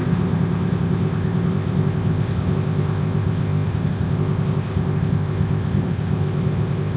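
Steady low hum of a running household appliance motor.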